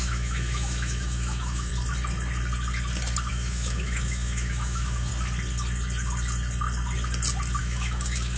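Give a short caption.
Steel lock pick working the pin stack inside a solid-brass Hercules 800 pin-tumbler padlock.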